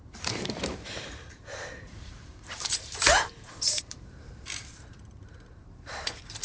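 A person's short, breathy gasps and exhalations during a fight, the loudest a sharp one about three seconds in.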